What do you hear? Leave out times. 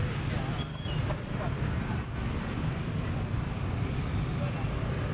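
Motor scooters running at low speed in a dense, slow-moving traffic jam: a steady, unbroken engine hum.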